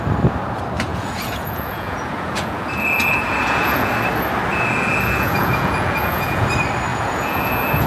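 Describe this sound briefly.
Busy city street ambience: a steady rush of road traffic.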